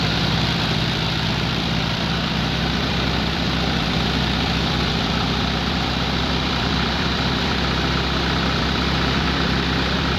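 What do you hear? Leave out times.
New Holland Ghazi 65 hp tractor's engine running steadily under load as it drives a thresher through its PTO shaft, with the thresher's continuous rushing noise over the engine.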